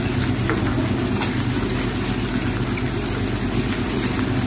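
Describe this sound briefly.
Potato and pumpkin pieces frying in hot oil in a steel kadai, a steady sizzle.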